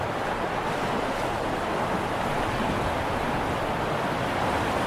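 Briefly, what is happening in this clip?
Steady outdoor harbour ambience: an even wash of wind and sea noise.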